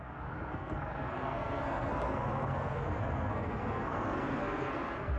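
A vehicle passing by: its noise swells from about half a second in, holds, and fades away near the end.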